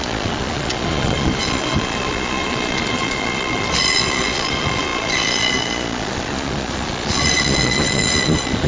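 Train wheels squealing against the rails in several drawn-out, high-pitched stretches over a steady low rumble of the moving train.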